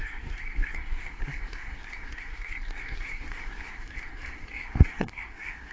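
Wind buffeting the microphone, under a steady, rapidly pulsing high-pitched chirring, with two sharp knocks a little past four and a half seconds in.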